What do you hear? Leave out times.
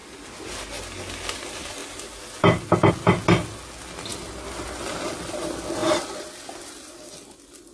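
A frying pan knocking against a ceramic plate as a potato omelette is slid out onto it.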